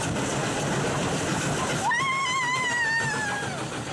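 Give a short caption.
Victorian Railways K class steam locomotives working a train past at close range.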